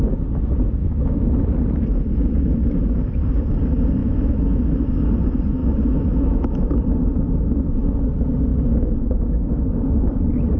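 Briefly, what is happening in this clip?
Wind buffeting the microphone of a camera on a road bicycle moving at about 23 mph: a steady, loud low rumble with no breaks.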